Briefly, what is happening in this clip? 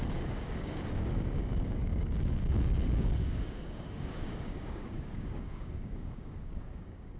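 Wind rushing over an action camera's microphone as a tandem paraglider flies.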